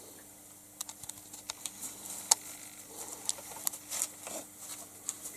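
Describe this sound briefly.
Paper and plastic rustling and crinkling, with scattered light clicks and scratches, as a kitten clambers over a desk heaped with newspapers and papers.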